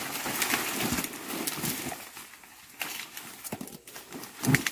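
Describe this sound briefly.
Dong leaves and stems rustling and crackling as bundles of them are handled and tied.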